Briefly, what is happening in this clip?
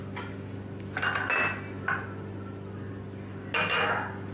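A hand-held wire whisk and utensils clinking and knocking against a ceramic mixing bowl of eggs and sugar: a few separate sharp strikes.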